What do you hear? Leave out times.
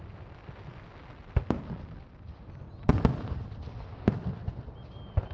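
Aerial fireworks exploding.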